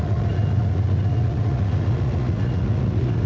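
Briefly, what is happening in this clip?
BNSF diesel locomotives leading a train of open-top coal cars pass close by with a deep steady engine drone.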